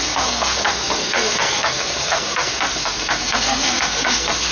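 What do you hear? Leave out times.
Skewered chicken barbecue sizzling on a hot open grill, with frequent sharp, irregular crackles and pops over a steady hiss.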